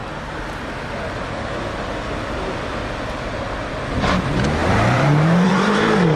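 BMW XM's 4.4-litre twin-turbo V8 accelerating away. About four seconds in there is a sharp crack and the exhaust gets louder; the engine note climbs for about two seconds, dips briefly and then holds.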